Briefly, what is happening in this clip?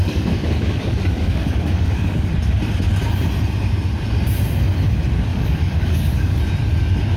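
Double-stack container well cars of a long intermodal freight train rolling steadily past: a continuous low rumble of steel wheels on rail.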